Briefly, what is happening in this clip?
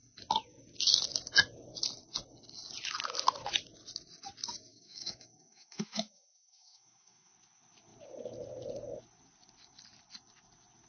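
Clear glossy slime being pulled from a plastic tub and squeezed by hand, giving sticky squishes and small crackling pops, with the plastic containers knocking and clicking now and then.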